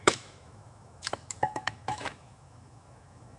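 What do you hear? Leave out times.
Hatchet striking a stick of firewood held upright on a chopping block, splitting kindling.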